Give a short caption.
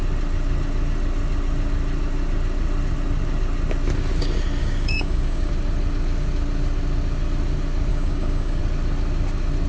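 Ford Ranger engine idling steadily, heard from inside the cab.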